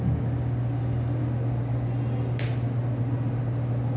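A steady low hum with a single sharp click about two and a half seconds in.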